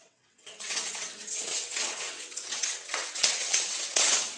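Plastic shrink-wrap seal on the lid of a plastic whey protein tub being torn and peeled off by hand: continuous crinkling and crackling with a few sharper snaps, starting about half a second in.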